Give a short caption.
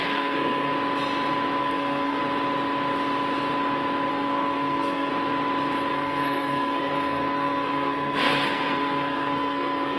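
Steel crane chains and hooks clanking against steel test-weight frames as they are hooked on.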